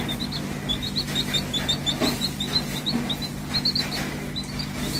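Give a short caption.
Newly hatched chick peeping in runs of short, high, rising cheeps with brief pauses between runs. A low steady hum sits underneath.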